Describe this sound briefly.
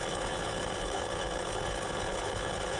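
Steady machine hum with several held tones and a light hiss from the running Lenovo ThinkPad X61 laptop.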